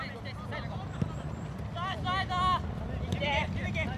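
Soccer players shouting and calling to each other across the pitch, loudest in two calls in the second half, over a steady low outdoor rumble. A single sharp ball kick about a second in.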